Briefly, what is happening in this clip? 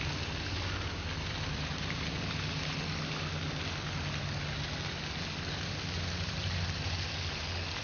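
Steady low rumble under a soft, even hiss of water splashing from a small lake fountain.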